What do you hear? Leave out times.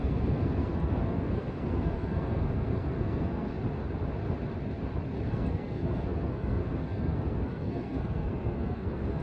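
Steady road and engine rumble heard inside a moving car's cabin.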